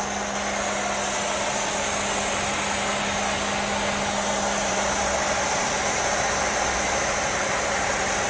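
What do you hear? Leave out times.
Pressure washer running with the trigger held, spraying through a foam cannon: a loud, steady hiss of foam spray over a constant hum from the machine.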